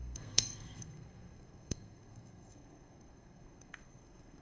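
Small plastic parts of a Kinder Joy Natoons angelfish toy snapping together: one sharp click about half a second in, a second click about two seconds in, then a few faint ticks of the plastic being handled.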